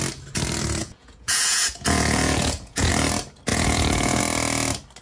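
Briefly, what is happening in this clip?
Handheld pneumatic air hammer chipping a concrete floor. A rough stretch of rapid knocks comes first.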